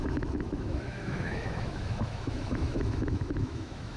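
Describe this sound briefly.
Wind buffeting the microphone over breaking surf.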